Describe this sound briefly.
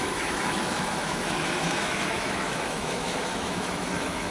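Dapol BR Class 22 model diesel locomotive running on the layout's track: a steady hum of its small electric motor and gears with the wheels running on the rails.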